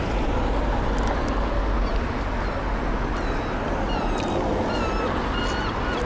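Gulls calling, a run of short mewing calls from a little past halfway, over a steady outdoor rush of wind and traffic.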